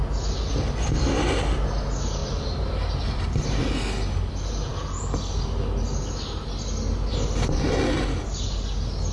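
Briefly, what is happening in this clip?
Birds chirping in the background over a steady low hum, with a few sharp clicks and brief rustles.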